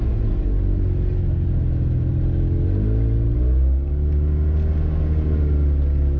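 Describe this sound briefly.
Arctic Cat Wildcat Trail 700 side-by-side's engine running on a rough dirt trail, its pitch rising and falling several times as the throttle is opened and eased off.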